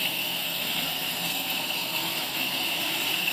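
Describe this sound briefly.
Horizontal band sawmill running steadily, its belt-driven blade sawing lengthwise through a log.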